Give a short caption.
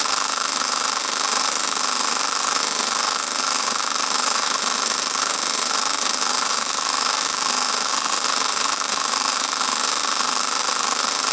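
Film projector running with a steady mechanical clatter that never changes. It is the only sound: the old film itself is silent.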